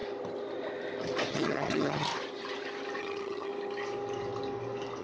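A miniature model toilet flushing: a steady rush of water swirling through the small bowl, with a faint steady hum under it. A brief louder burst comes about one and a half seconds in.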